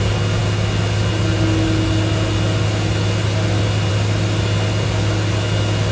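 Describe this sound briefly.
CNC machining center milling prehardened NAK55 mold steel with a two-flute ball end mill: a steady spindle hum and whine under a hiss of cutting noise.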